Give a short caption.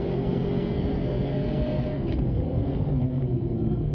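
Subaru WRX (2009) turbocharged flat-four engine heard from inside the cabin under hard driving on a race track, revs climbing through the gears and dropping back at each shift and under braking, several times over.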